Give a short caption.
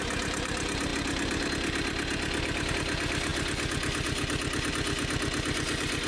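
A 1980 Ford 1200 compact tractor's diesel engine idling steadily, with an even rapid beat of firing pulses.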